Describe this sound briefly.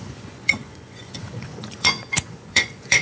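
Metal fish spatula clinking against a plate and the skillet while a sole fillet is lifted across.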